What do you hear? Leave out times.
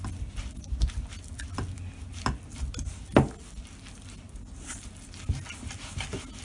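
Wire whisk stirring a stiff flour-and-butter cookie dough in a stainless steel bowl: irregular scraping and small clinks against the metal.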